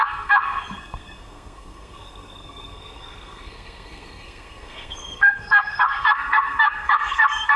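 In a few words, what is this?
turkey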